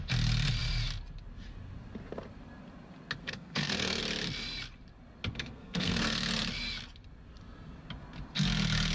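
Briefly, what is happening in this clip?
Cordless power ratchet running in bursts as it spins out 10 mm bolts.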